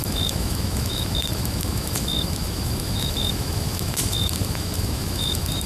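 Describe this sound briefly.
Campfire burning with a low steady rumble and scattered sharp crackles and pops of the logs.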